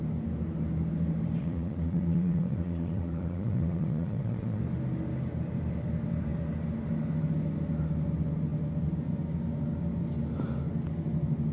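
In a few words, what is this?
diesel engine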